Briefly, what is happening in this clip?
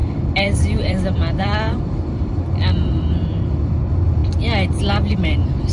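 Steady low rumble of a car being driven, heard from inside the cabin, under a woman's talking.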